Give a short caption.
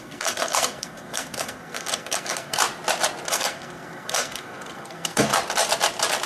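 FII 3x3 speed cube, lubricated with shock oil, turned rapidly one-handed: a fast, dense run of plastic clicks and clacks from the layers during a solve.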